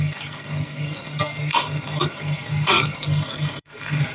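A perforated steel spoon scrapes and clicks against an aluminium karahi a few times as mashed boiled carrots are stirred over high heat, with a faint sizzle as the liquid cooks off. Under it runs a low hum pulsing about four times a second, and the sound cuts out for a moment near the end.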